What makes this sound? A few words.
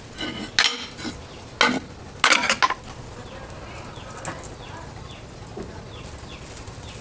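hammer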